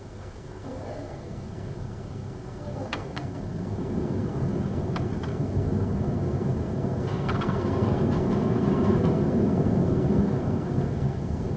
stormy christmas night, metal batten of a roller blind knocking against the wall, someone moaning, rain drops and a creaky door
the city, the country & me: december 26, 2009
Berlin, Germany, 26 December 2009